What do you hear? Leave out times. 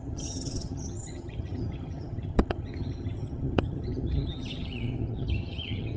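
Wild birds singing and calling: scattered short chirps and brief phrases over a steady low background rumble.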